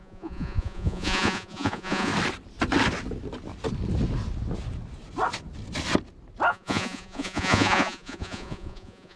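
Snow shovel scraping and pushing snow across wooden deck boards in repeated strokes, each a short rough scrape. A few brief sharper, higher-pitched sounds fall among the strokes.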